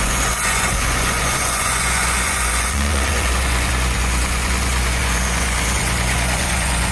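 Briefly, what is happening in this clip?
1948 Bedford truck's six-cylinder petrol engine idling steadily as its carburettor and throttle linkage are adjusted by hand.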